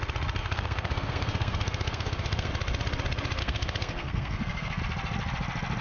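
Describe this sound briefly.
Motor Sich walk-behind tractor's engine running steadily under work, its narrow rotary tiller churning through soil.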